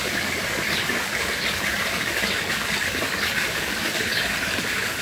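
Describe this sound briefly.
Small garden fountain spraying into a pool.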